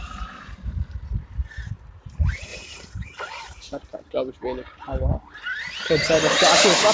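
Electric RC monster truck driven into a deep muddy puddle near the end: a loud rising motor whine and water splashing as it hits the water.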